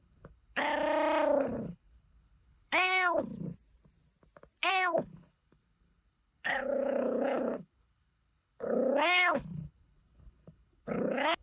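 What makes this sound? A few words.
cat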